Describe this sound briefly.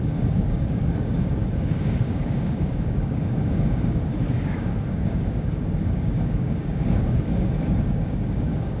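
Steady low rumble of tyre and engine noise heard inside a vehicle cruising at highway speed.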